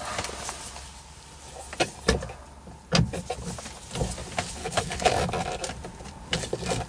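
Scattered clicks and knocks of hard plastic interior trim being handled and pushed at a car's overhead console, several sharp taps in the middle and more light rattling near the end.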